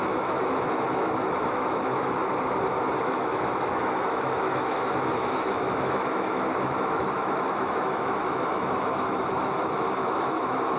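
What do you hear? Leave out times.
Aircraft engines running steadily and loudly at close range, a constant drone with several steady tones on top and no rise or fall in level.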